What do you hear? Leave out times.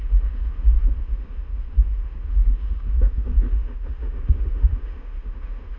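Wind buffeting the microphone with a heavy low rumble, over water rushing and slapping against the hull and outrigger floats of a Hobie Tandem Island sailing kayak under sail.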